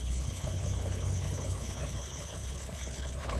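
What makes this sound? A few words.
boat engine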